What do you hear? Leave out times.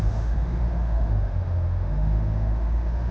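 Car cabin noise while driving on a wet street: a steady low engine and road rumble whose pitch shifts now and then.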